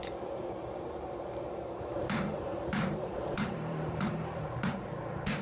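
Blacksmith's hand hammer striking red-hot iron on an anvil: six ringing metal blows, evenly paced about two-thirds of a second apart, starting about two seconds in.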